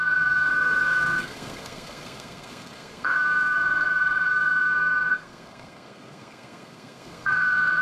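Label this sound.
telephone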